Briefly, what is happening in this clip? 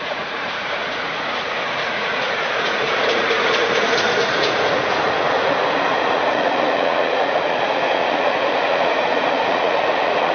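Steam train hauled by 7029 Clun Castle, a GWR Castle-class four-cylinder 4-6-0, passing at speed.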